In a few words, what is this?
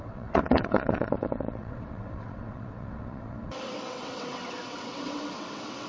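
model airplane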